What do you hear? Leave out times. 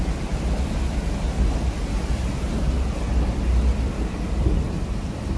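Vehicle driving through shallow standing water inside a rock tunnel: a steady low rumble with a hiss of tyres through the water.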